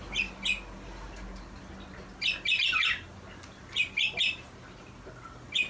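Budgerigar chirping: short, high chirps in little clusters of two to four, with quiet gaps of a second or so between them.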